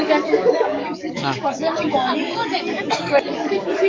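Many people talking at once: a steady babble of overlapping voices, with no single voice clear enough to follow.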